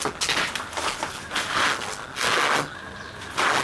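Newspaper seedling pots being handled and shifted in a plastic seed tray: a few short rustles and scrapes of paper, the loudest near the end.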